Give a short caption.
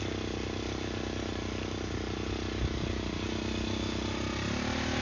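Brush cutter engine running under load while its mixing-wheel attachment churns cement and gravel.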